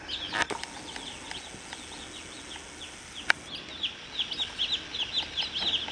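Day-old chicks peeping: short, high, falling cheeps, scattered at first and then in a quick, steady stream from a little past halfway. Two sharp clicks cut in, one under a second in and a louder one about three and a half seconds in.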